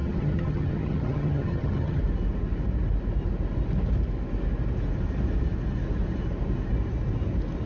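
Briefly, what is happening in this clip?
Motor vehicle running, heard from inside while driving.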